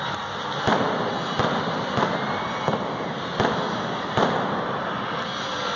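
Arena pyrotechnics: a series of about eight sharp fireworks bangs, roughly one every two-thirds of a second, over a steady hiss.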